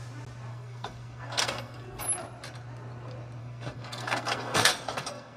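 Automatic walnut-manju baking machine at work: a series of metallic clanks and clicks from its moving batter-dispensing heads and cast-iron mould plates, loudest about four and a half seconds in, over a steady low machine hum.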